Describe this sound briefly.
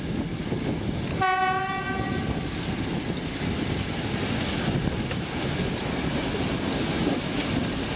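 Passenger train running slowly round a curve, heard from on board: a steady rumble of wheels on rail with a continuous high-pitched wheel squeal on top.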